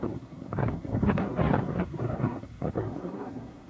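Wind buffeting the microphone of a camera on a moving vehicle, in irregular gusts that are strongest about halfway through.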